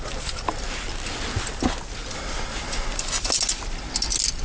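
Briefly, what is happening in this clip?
Metal carabiners and slings on a climbing harness jingling and clinking as the climber pulls himself up a fixed rope, in irregular bursts with rustling between them.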